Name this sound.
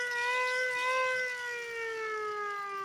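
hand-crank siren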